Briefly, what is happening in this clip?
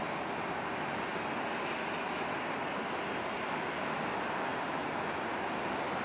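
Jet engines of a Boeing 777-300ER, its GE90 turbofans, running at taxi idle: a steady rushing noise with a faint high whine.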